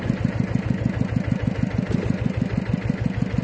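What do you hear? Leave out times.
Kubota single-cylinder diesel engine of a two-wheel walking tractor running with a steady beat.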